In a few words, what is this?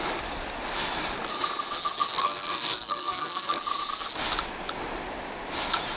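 fishing reel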